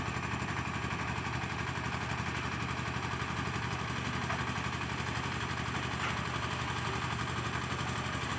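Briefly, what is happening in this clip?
Engine of a one-bag concrete mixer with a lift attachment, running steadily as it drives the hoist that carries the bucket up the mast.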